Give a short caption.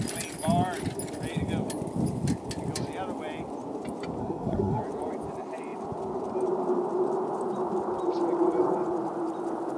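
Horse-drawn sickle-bar mower running behind a team of Belgian mules, its knife and gearing clattering.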